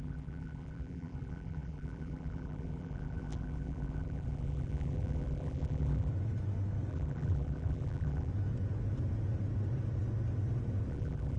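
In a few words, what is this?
jet engine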